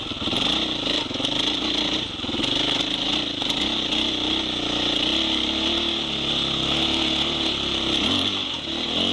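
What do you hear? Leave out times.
Husqvarna 501 Enduro's single-cylinder four-stroke engine riding a dirt trail, its pitch rising and falling with the throttle.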